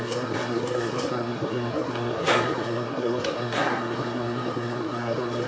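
Light clicks and a couple of louder metal knocks from a shop engine hoist being worked, over a steady background hum. The knocks come about two and a half and three and a half seconds in.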